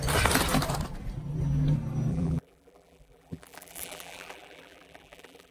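Car tyre rolling over eggs, the shells crackling and cracking under a steady low hum. It cuts suddenly to a much quieter stretch as the tyre presses on a full plastic Fanta bottle: one sharp click, then faint scraping.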